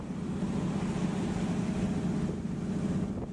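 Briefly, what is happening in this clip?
Boat under way: its engine running steadily, with wind buffeting the microphone and water rushing past the hull.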